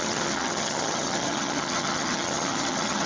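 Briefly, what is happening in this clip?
Homemade branch chipper, belt-driven by a small air-cooled engine, running steadily and cutting fed-in leafy branches into wood chips. The engine noise is mixed with the noise of the wood being chipped.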